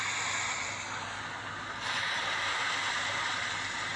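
Seaside ambience: a steady rush of wind and surf on an open beach that swells suddenly about two seconds in, with a faint low hum underneath.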